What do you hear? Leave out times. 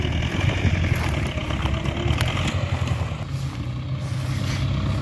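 Diesel engine of a wheeled backhoe tractor running steadily while it levels and clears the ground.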